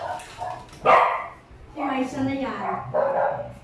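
A dog barking once, sharply, about a second in, with drawn-out whining calls that waver in pitch before and after it.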